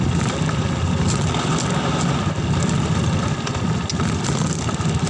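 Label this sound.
motorcycle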